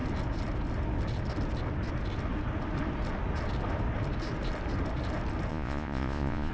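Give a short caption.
Wind rushing over the camera microphone while riding an electric bicycle, a steady rush that is heaviest in the deep end, with the bike's rolling noise mixed in.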